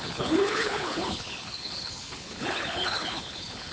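Two short, low vocal sounds about two seconds apart, each rising and then falling in pitch, with faint high chirps in the background.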